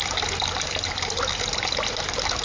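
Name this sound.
stream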